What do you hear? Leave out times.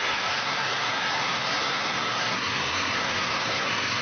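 MV Agusta Brutale 800 Dragster's three-cylinder engine running loud.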